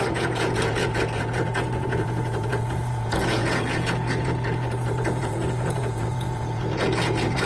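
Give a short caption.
A few knocks and clinks of parts being set on the table.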